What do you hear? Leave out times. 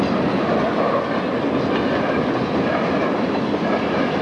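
A long freight train of closed wagons passing over a level crossing at speed: a steady rolling rush with wheels clattering over the rail joints.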